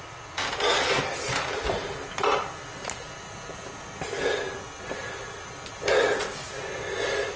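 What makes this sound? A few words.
door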